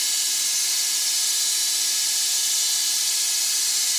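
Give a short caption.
Grizzly G0602 bench lathe, converted to CNC, running under power while a carbide insert turns a 30-degree point on bar stock. The sound is a steady high hiss from the cut, with several steady machine tones underneath.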